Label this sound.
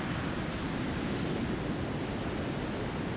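ocean waves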